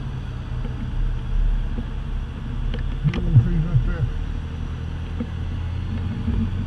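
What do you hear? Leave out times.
Honda Gold Wing touring motorcycle engine running on the move, with wind noise, its pitch shifting with speed.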